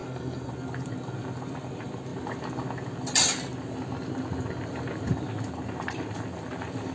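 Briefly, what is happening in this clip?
Thickened rice kheer bubbling as it simmers in a stainless-steel pot.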